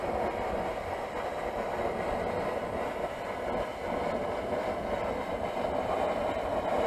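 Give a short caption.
Handheld plasma cutter cutting through rusty sheet steel, a steady hiss that runs without a break.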